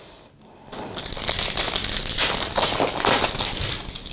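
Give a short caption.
Foil trading-card pack wrapper being torn open and crinkled by hand.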